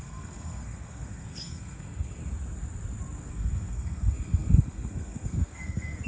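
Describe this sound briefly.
Birds chirping outdoors at dusk.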